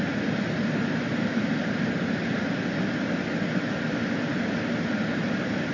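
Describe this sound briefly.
Steady, unchanging droning noise with a low hum underneath, like a fan or air handler running; no calls from the cat.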